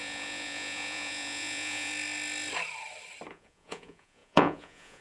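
Salamander pump's single-phase induction motor running with a steady hum and whine, wired straight to live and neutral and started on a capacitor that tests 5.5 µF against its 7 µF rating. It stops just under three seconds in, fading out over about half a second, and is followed by a few clicks, the last one sharp and loud.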